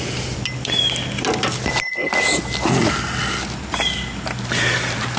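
Scattered light metallic clicks and clinks of small carburetor parts, the bowl nuts and float bowls, being handled and set down, over a low steady hum.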